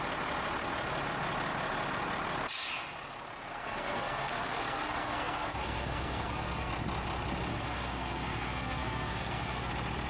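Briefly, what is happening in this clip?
The truck's DT466 turbo diesel runs while the Altec boom's hydraulics are worked.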